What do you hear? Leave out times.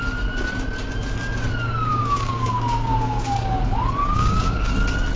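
Ambulance siren wailing: its pitch jumps up quickly, holds high.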